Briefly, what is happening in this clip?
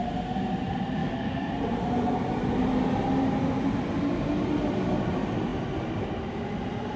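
Sotetsu 10000 series electric commuter train pulling away from the platform. Its traction motors whine in several tones that rise steadily in pitch as it speeds up, over the rumble of wheels on rail.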